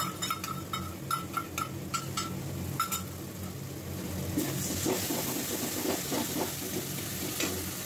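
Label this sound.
frying pan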